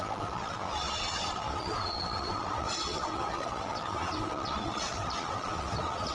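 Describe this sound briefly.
Freight train of covered goods wagons rolling past: a steady rumble of steel wheels on rail, with scattered clicks and several brief high-pitched wheel squeals.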